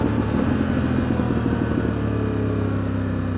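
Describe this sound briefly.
Motorcycle engine, heard through a helmet-mounted mic, accelerating hard.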